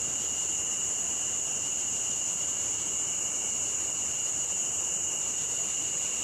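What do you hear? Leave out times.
An owl hooting in short runs of two to four notes, over a steady high-pitched chorus of night insects.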